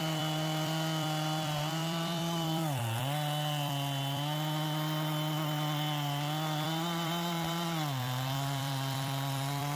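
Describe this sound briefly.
Two-stroke chainsaw with a 20-inch bar and ripping chain, held at full throttle in a chainsaw mill as it rips lengthwise through a log.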